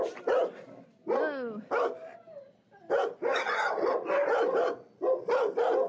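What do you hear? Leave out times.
Dogs barking over and over in short bursts, a few of the calls sliding up and down in pitch.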